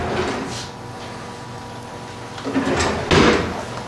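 A single sharp knock from a pot or cooking utensil being handled at the stove, about three seconds in, with a short ringing tail. Otherwise low kitchen room tone.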